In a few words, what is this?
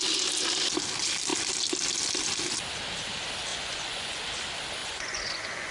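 frying eggs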